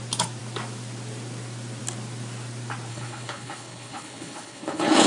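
Handling noise: a few faint scattered clicks and taps, then, about four and a half seconds in, a louder rustling with sharp knocks lasting about a second as the camera is picked up and swung from the phone to the computer screen.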